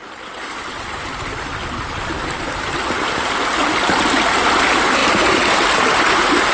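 Water from a rock waterfall spilling into a swimming pool, running steadily. It fades in, grows gradually louder, and cuts off suddenly near the end.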